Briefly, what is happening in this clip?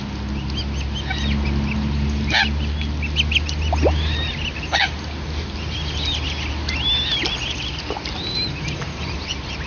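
Mute swan cygnets peeping continuously in many short, high calls as they feed.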